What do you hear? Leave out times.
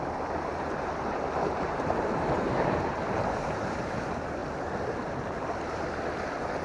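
Sea waves washing and breaking against shoreline rocks, swelling louder several times, with wind buffeting the microphone.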